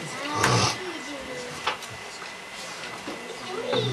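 A man's long sigh, breathy and voiced, close to the microphone about half a second in, then a single sharp click a little before two seconds in, and a short vocal sound near the end.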